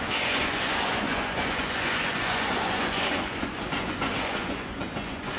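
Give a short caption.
Container freight wagons rolling past, their wheels clicking rhythmically over the rail joints over a steady rumble of rolling noise.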